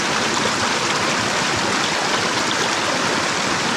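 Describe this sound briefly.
Small, shallow stream running over a little cascade: a steady, even rush of flowing water.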